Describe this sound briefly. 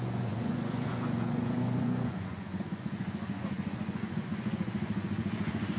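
Small outboard motors on inflatable boats running on the water.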